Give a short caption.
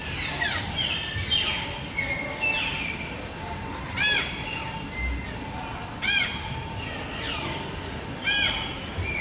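Wild forest birds calling, several overlapping calls.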